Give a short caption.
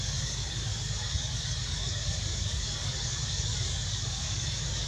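Steady chorus of insects, an even high-pitched drone that never lets up, over a low rumble.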